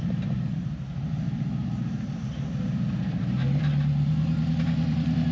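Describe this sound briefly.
Off-road truck engine revving in repeated surges, its pitch rising and falling as it is pushed up an obstacle with momentum, with scattered clicks and knocks.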